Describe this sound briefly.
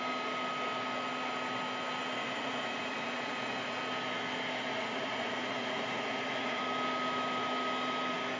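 Sun Joe SBJ601E 10-amp electric leaf blower running steadily, a high motor whine over rushing air.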